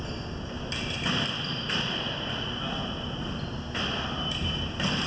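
Thuds and shuffling of fencers' footwork on the strip, over the steady background noise of a large hall.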